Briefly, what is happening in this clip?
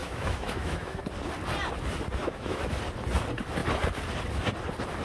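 A horse walking on a trail: hooves, tack and movement noise, with wind and rustling on the microphone.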